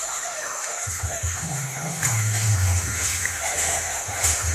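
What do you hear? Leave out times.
Shallow creek flowing over gravel and stones: a steady rush of water, with a few low rumbles underneath.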